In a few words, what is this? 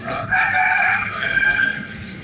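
rooster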